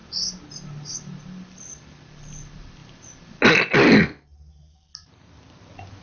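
A person clearing their throat twice in quick succession, two short harsh bursts about three and a half seconds in.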